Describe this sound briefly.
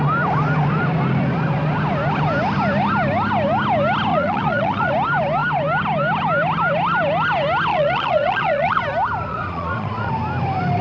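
Sirens of several airport crash fire tenders sounding together over their engines.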